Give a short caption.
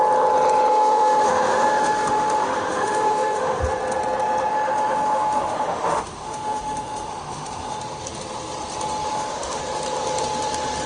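Toy electric train with a Santa Fe diesel locomotive running on three-rail track.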